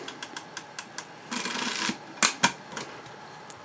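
Film advance of a 1932 Rolleiflex Old Standard twin-lens reflex being wound by hand, a run of small mechanical clicks with a short rasping stretch a little before the middle and two sharper clicks just after it, as the backing paper is wound on toward frame 1.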